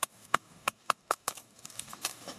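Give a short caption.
Hard firewood being split by hand.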